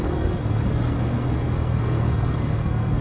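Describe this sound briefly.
Motorcycle engine running steadily at cruising speed.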